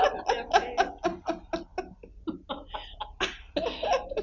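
People laughing in a room: a run of short, quick laughing pulses, about four or five a second.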